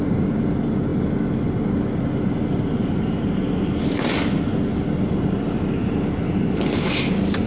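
Steady low hum inside a car's cabin from the idling engine of a car stopped in line, with a single sharp click about four seconds in.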